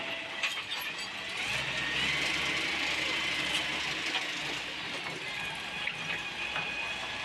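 Ford tractor engine starting about one and a half seconds in, then running steadily, with a few scattered knocks.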